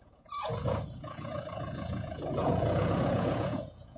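Mahindra 585 DI tractor's diesel engine running, starting about half a second in and dropping away briefly near the end.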